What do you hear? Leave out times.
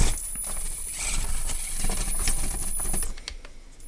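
Axial AX24 micro RC crawler climbing stepped rock: a thin, high electric-motor whine that comes and goes in several stretches with the throttle, over clattering and scraping of tyres and chassis on the rock.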